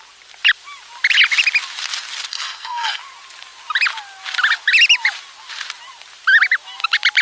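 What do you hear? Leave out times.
Brant goslings calling from inside their eggs, close up.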